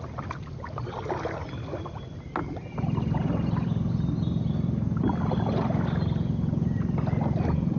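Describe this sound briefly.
A wooden paddle working the water beside a bamboo raft: splashing strokes with a few sharp knocks against the bamboo.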